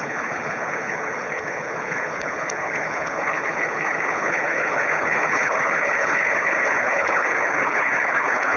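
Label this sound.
truck engine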